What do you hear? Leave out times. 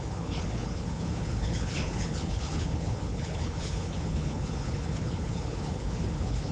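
Moscow monorail train heard from inside the car as it runs along the elevated beam: the steady low rumble of its rubber-tyred running gear.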